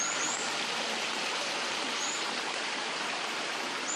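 Steady rush of flowing water from a garden stream, with a bird giving a few short, high chirps over it.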